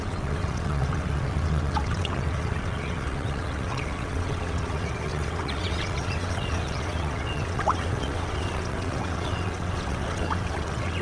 Tua, Portugal - Som do rio, Tua, Portugal. - River Douro near Tua, Portugal.
Rio Douro no Tua. Mapa Sonoro do rio Douro. The river Douro next to Tua in Portugal. Douro River Sound Map
3 March 2012